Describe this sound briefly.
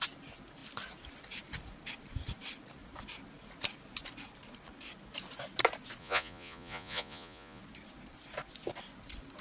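Paper strips and sticky tape being handled, snipped with scissors and pressed onto a card: irregular small clicks and crackles throughout, with a few sharper snaps.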